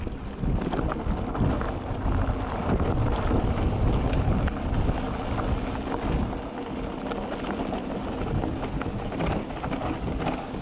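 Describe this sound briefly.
Mountain bike descending fast on a loose dirt trail: wind rushing over the microphone and tyres running over dirt and gravel, with frequent clatters and knocks as the bike bounces over bumps.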